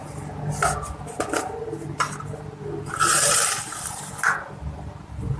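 Kitchen handling sounds: a cotton cloth rustling over a steel plate of dough, a few light knocks of the steel plate, and a short scraping hiss about halfway through as the plate is slid across the counter, followed by a sharper knock.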